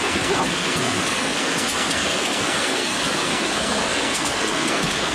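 Steady rushing noise of a miniature railway train running along its track, heard from a seat on the train, with a few faint clicks.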